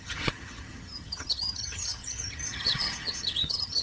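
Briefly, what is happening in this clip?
European starling singing faintly.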